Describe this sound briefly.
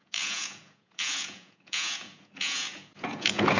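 Ratchet wrench being worked on a gear puller's forcing screw as the puller draws the lathe's clutch assembly off the spindle. First comes a faint run of rapid clicks.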